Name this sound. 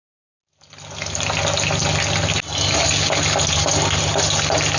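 frying eggs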